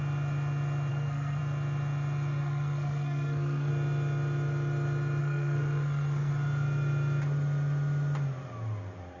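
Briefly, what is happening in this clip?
Turbine Otter's GE H80 turboprop engine and propeller idling steadily with a strong low hum and a higher whine.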